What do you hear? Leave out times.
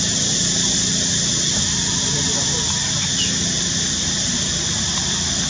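Steady, high-pitched insect chorus droning without change.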